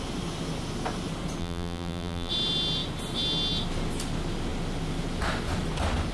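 Diesel engine of a MAN Lion's City G articulated city bus idling at a stop. Two short high beeps of the door-closing warning sound about two and a half seconds in, then the doors shut with three sharp knocks, the loudest about five and a half seconds in.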